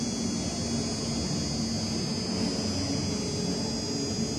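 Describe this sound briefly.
Steady electrical buzz and hum of a large hall, with a high hiss and a faint murmur of distant voices underneath.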